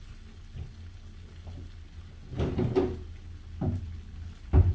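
Red chile sauce bubbling and sizzling gently in a frying pan on a gas stove. In the second half come several short, louder knocks and clatters of kitchen handling.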